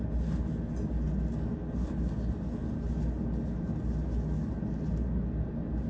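Intermittent rustling and scraping of beach-tent fabric and a tent pole being handled, over a steady low hum.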